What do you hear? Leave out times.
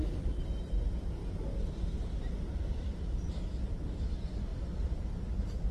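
Freight cars of a manifest train rolling past: a steady rumble of steel wheels on rail.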